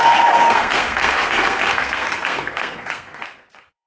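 Audience applauding, the clapping fading away and ending a little under four seconds in.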